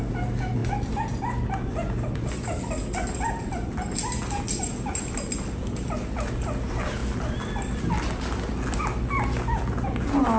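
A litter of very young puppies squeaking and whimpering, a steady string of short, high cries. Brief rattles about three and a half to four and a half seconds in, and a louder, lower cry near the end.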